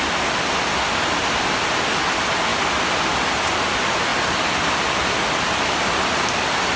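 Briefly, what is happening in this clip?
Steady rain falling on leaves, an even hiss that does not change.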